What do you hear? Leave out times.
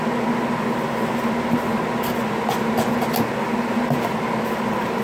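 A pencil stirring a thick, creamy play-dough mix of conditioner and cornstarch in a small cup, giving a few light taps and scrapes against the cup.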